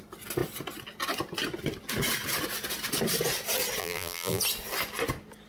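A cardboard box and its inner packaging being handled and opened: rubbing and sliding cardboard with scattered small knocks and taps.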